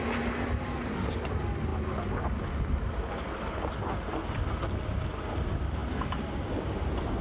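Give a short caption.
Engine of a heavy recovery machine running steadily as it lifts a crashed off-road buggy.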